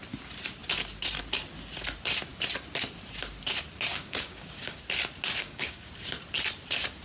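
A deck of oracle cards being shuffled by hand: a quiet run of short, irregular card flicks and slaps, about three or four a second.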